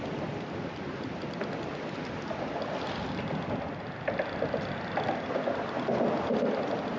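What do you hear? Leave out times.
Wind blowing across the microphone over a steady background rush.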